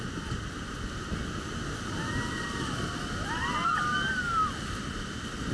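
Whitewater rapids rushing loudly around an inflatable raft, with wind buffeting the microphone as the raft runs the rapid.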